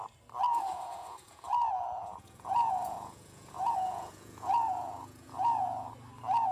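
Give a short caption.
Bangkok-bred zebra dove (perkutut) cooing.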